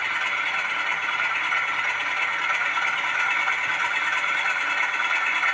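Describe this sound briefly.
A Zimo ZS47A sound decoder in a model Class 47 diesel locomotive plays the Sulzer engine sound through the model's small speakers, running steadily as the locomotive moves off. The engine note grows a little louder.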